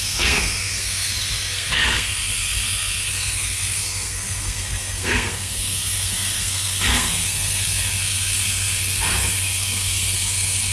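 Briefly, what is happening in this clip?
Steam locomotive hissing steam, with sharp puffs.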